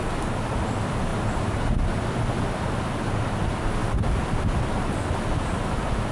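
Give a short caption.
Steady background hiss of room noise, broken by a few short low thumps.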